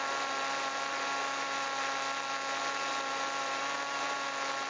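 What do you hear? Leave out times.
RC model plane's motor and propeller running steadily in flight, picked up by the onboard camera's microphone: a steady whine over a hiss of air.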